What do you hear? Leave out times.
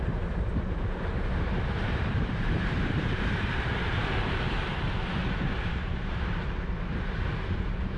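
Heavy rain beating on a car's roof and windscreen, heard from inside the moving car, over a steady low rumble of road and engine noise.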